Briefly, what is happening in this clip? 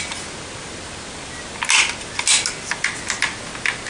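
Clicks, taps and scraping of a Stoeger RX20 air rifle's metal action and trigger unit being handled.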